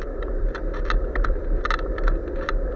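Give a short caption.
Riding noise picked up by an action camera on a moving bicycle: a steady low wind rumble on the microphone.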